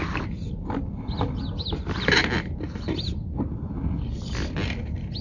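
Small birds chirping in short, high, scattered calls over low rumbling handling noise.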